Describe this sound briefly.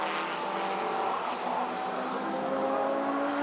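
Touring race car engines going through a curve, several cars passing one after another, their engine notes dropping and climbing as they brake and accelerate out.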